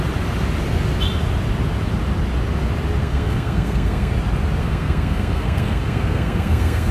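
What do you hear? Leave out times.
Steady traffic noise from a busy city avenue: a continuous low rumble of passing motor vehicles, with no single event standing out.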